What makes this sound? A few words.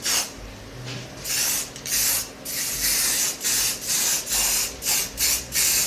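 spray paint can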